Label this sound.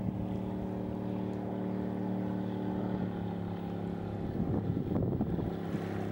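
engine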